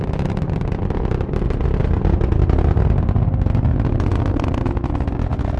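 Rocket engine sound of a landing burn: a loud, crackling rumble that swells to a peak about two and a half seconds in, then eases off.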